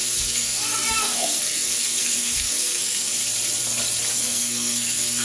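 Breaded shrimp frying in hot oil in a skillet, a steady sizzle.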